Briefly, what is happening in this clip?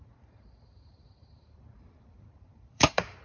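A compound bow being shot.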